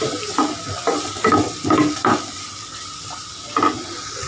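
Chopped onions sizzling in hot oil on high flame while a spatula stirs them, scraping and knocking against the pan several times. The sound cuts off suddenly near the end.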